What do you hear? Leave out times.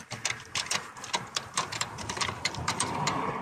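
Socket ratchet clicking in rapid runs as the bolts of a car's clutch pedal bracket are turned.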